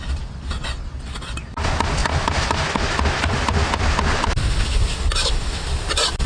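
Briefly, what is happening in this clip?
Light knife ticks on a wooden cutting board.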